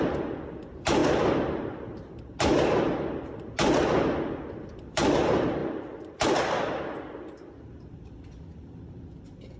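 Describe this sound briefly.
A 9mm Glock 43X pistol fired about a dozen times in an indoor range.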